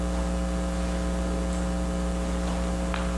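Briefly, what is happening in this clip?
Steady electrical mains hum.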